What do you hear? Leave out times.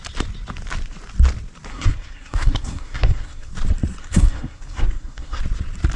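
Footsteps on a dry, stony dirt track.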